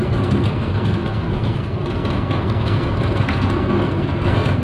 Old Town, Klausenburg, Rumänien - Cluj - Napoca - Old Town Garbage Waggons
At an old cobble stone street inside the old town of Cluj in the night time. The sound of garbage waggons being rolled from one to the other side of the street.
soundmap Cluj- topographic field recordings and social ambiences
Cluj-Napoca, Romania